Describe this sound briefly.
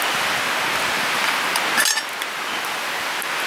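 A steady rushing hiss with no tones.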